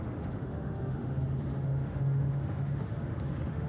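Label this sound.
traffic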